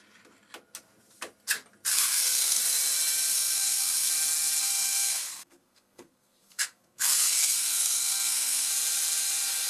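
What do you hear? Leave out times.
Small cordless screwdriver running in reverse, backing screws out of a metal plate.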